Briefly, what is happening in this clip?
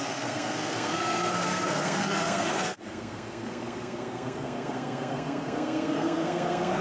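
A pack of racing karts' two-stroke engines running at high revs, several engine notes overlapping.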